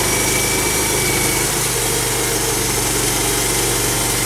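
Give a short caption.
Engine of a homemade band sawmill running steadily under load while the band blade cuts lengthwise through a spruce cant, a continuous mechanical drone with no breaks.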